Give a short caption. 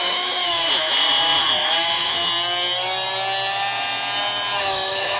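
Drill Doctor 750X drill-bit sharpener running with a drill bit pushed against its grinding wheel to grind the split point. The motor's pitch wavers and dips under the load over a steady grinding hiss.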